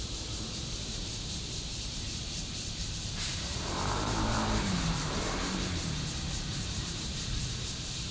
in the Park, Cicadas cry, Bird calls, Traffic Sound
Da’an District, Taipei City, Taiwan, 28 June 2015, 18:45